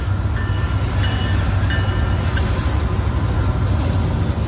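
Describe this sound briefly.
Diesel-hauled freight train passing close by: the locomotives' engines give a steady low drone under the rumble of the wheels on the rails.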